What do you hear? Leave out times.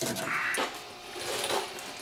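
Scattered knocks, clinks and short scrapes of tools and parts being handled.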